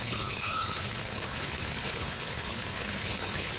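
Heavy rain falling, a steady hiss of rain.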